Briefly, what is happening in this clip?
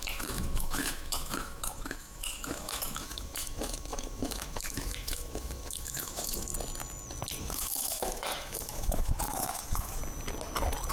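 Close-miked biting and chewing of crunchy peanut brittle: dense, repeated crunching and crackling.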